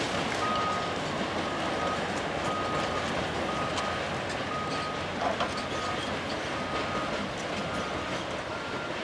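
Steady rumble of heavy machinery working rock: Volvo crawler excavators' diesel engines with a rock crusher being fed. A short high beep repeats about once a second throughout, and a single sharp knock sounds about five seconds in.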